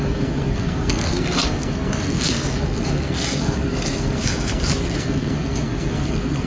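Thin plastic bag crinkling and rustling in short bursts as a drink cup and straw are handled, over a steady low background rumble.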